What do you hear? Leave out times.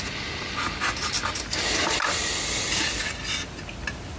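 Wooden scabbard pieces and a pine board handled on a workbench.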